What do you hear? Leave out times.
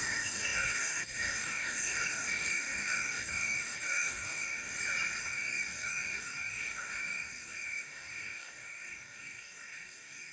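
Chorus of insects trilling in steady layered tones.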